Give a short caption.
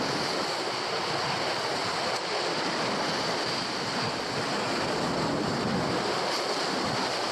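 Sea waves breaking and washing over shoreline rocks, swelling in several surges, with wind buffeting the microphone.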